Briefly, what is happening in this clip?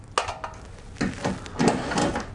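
Irregular knocks, clicks and short rattles from a hand ratchet with an 8 mm socket working bolts out of a BMW F30's plastic engine splash shield.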